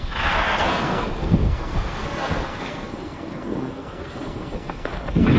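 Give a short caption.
Wind buffeting the microphone as it moves downhill at speed. Skis or a board scrape across packed snow in turns.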